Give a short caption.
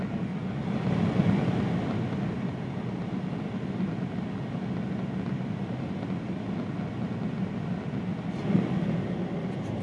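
Airliner cabin noise in a Boeing 767-300ER in flight: a steady rush of jet engines and airflow heard from a seat by the wing.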